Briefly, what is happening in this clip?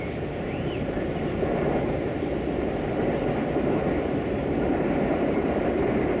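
An approaching train's running noise, a rumbling rush that grows gradually louder as it nears.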